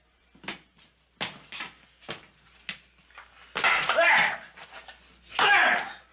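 Short knocks and clatters of a plate and food being handled, then two louder sudden bursts about two seconds apart.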